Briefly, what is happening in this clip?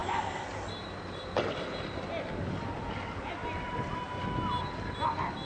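Noisy street clash.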